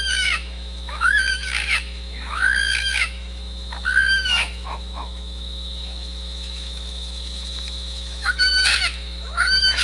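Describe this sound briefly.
Coon distress blown on an MFK mouth-blown diaphragm call, played back over loudspeakers.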